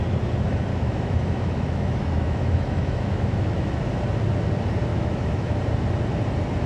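KiHa 183 series diesel railcar idling at a standstill: a steady, low engine hum with no change in pitch or level.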